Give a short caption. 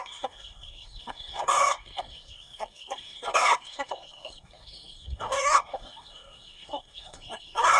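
Many chicks peeping continuously.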